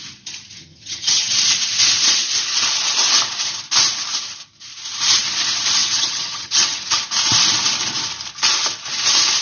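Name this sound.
aluminium foil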